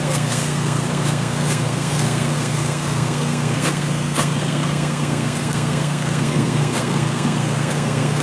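Pencil sketching on paper: faint, irregular short scratching strokes over a low steady hum.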